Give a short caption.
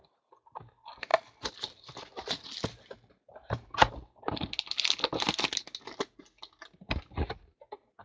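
Trading card boxes and foil-wrapped card packs being handled and opened: crinkling and rustling of foil and cardboard, with many small clicks and taps.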